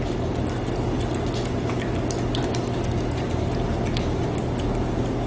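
A pet eating chunks of meat from a plate: soft, irregular chewing clicks over a steady low hum.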